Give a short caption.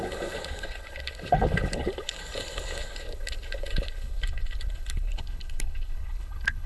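Underwater sound through a GoPro's waterproof housing.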